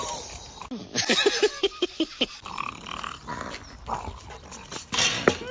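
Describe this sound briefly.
A dog growling and grunting as it carries a large branch in its mouth.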